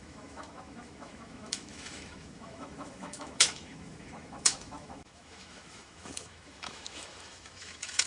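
Hens clucking in the background, with a few sharp clicks. Near the end, dry brushwood twigs crackle as they are gathered up by hand.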